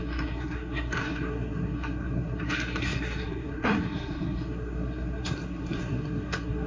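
A sharp knock about three and a half seconds in, as an insulated water bottle is set down on a glass tabletop, amid faint handling and eating sounds; soft crackles near the end as a crispy cheese taco shell is picked up.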